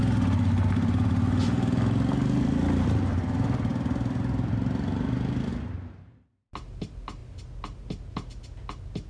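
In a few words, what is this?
motorcycle engine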